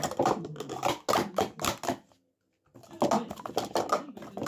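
Plastic sport-stacking cups clacking rapidly as they are stacked up and down on a mat: a fast, uneven run of sharp clicks. It cuts out completely for well under a second just past two seconds in, then resumes.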